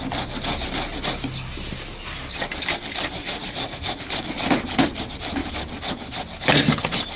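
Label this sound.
scraping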